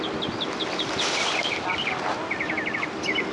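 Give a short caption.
Birds chirping in short, repeated high notes over a steady outdoor rush.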